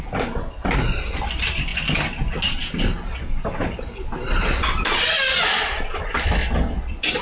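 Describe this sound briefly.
A man puffing on a Kaywoodie briar tobacco pipe: small lip pops and clicks on the stem, with soft breathy draws and exhales of smoke.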